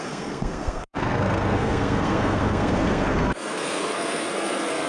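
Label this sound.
helicopter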